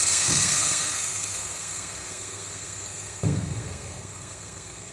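Water sizzling and hissing in hot ghee with fried onions and spices in a pressure cooker base, the hiss loudest at first and dying down over a couple of seconds as the water takes the heat. A steady low hum runs underneath, and there is a short low thud about three and a half seconds in.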